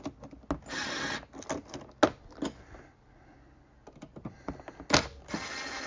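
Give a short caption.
Plastic trim clips and panel pieces clicking and knocking as they are handled and pressed into place.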